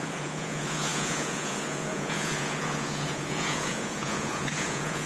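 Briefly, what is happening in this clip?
Ice hockey play: skates scraping and carving on the ice, with sticks and puck clacking now and then and players' voices calling out across the rink.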